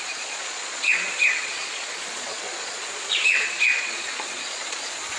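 A bird calling in pairs of short notes, each sliding down and then briefly held, a pair about a second in and another about two seconds later, over a steady high-pitched drone.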